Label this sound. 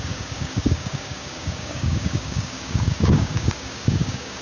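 coffee sachet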